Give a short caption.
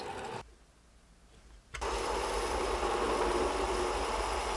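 Small homemade mini lathe running, its electric motor and spindle turning steadily while a hand-held cutter shapes a brass workpiece.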